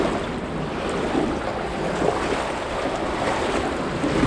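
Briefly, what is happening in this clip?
Shallow water sloshing and splashing as someone wades through a flooded concrete river culvert.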